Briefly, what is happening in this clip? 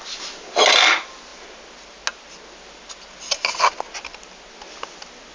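Crockery and a spoon being handled on a kitchen counter.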